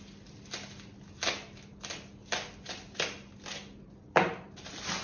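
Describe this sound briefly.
Plastic wrapping crinkling and rustling in irregular crackles as it is torn and pulled off a set of exhaust headers by hand.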